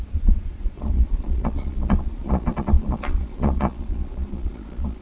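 Irregular light clicks and scratches as harvest mice move about their cage among twigs and the plastic exercise wheel, over a low rumble.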